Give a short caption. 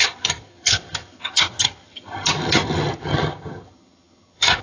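Small magnetic balls clicking sharply as strips of them are snapped onto one another, in irregular single clicks and quick runs. A few brief rattling stretches come where many balls shift and settle together.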